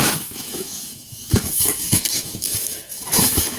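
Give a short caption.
Corrugated cardboard box being opened by hand: the flaps pulled free and folded back, scraping and rustling.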